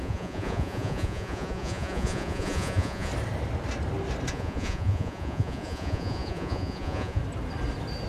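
Freight train wagons rolling past: a steady low rumble of steel wheels on rail, with scattered clicks and clanks.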